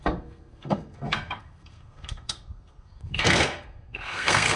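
Metal parts knocking and clicking as they are handled under a car, then two short bursts from a cordless impact wrench running bolts in near the end.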